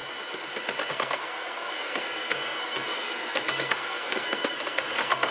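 KitchenAid electric hand mixer running steadily at a lowered speed, its beaters whipping chilled evaporated milk in a glass bowl, with frequent light ticks.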